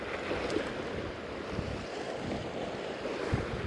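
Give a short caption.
Wind buffeting the microphone over river water washing against an aluminium fishing boat.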